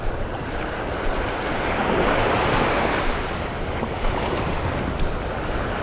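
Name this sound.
surf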